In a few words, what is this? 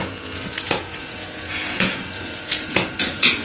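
clicks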